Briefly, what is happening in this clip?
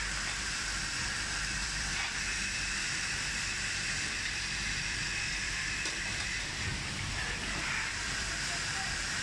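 A line of automatic edge grinding machines for melamine plates and bowls running: a steady hiss over a low hum, unchanging throughout.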